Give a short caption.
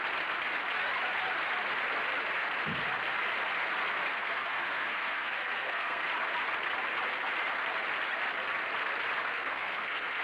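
Studio audience applauding, a dense, even clapping that holds steady.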